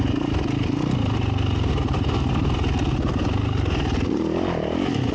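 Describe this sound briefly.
Dirt bike engine, a 2022 Yamaha YZ450F's four-stroke single, riding a trail with the revs rising and falling over and over as the throttle is worked.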